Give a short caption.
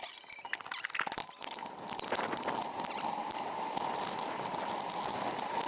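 Fast-forwarded sound of a bicycle ride: wind and road noise sped up into a high, hissy rush, dotted with quick squeaky chirps.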